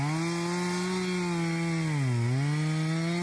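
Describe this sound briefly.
Husqvarna 365 two-stroke chainsaw cutting into the base of a large rain tree trunk. The engine pitch repeatedly sags under load and climbs back.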